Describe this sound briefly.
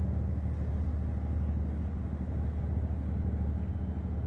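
Deep, steady rumble of a large container ship's engines and machinery as it passes close by, with a steady hum in it and some wind noise on the microphone.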